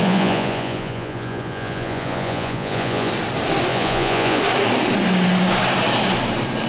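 A Rolls-Royce car driving slowly past: a steady rushing noise with a brief low hum, swelling to its loudest about five seconds in, then cutting off suddenly a little after six seconds.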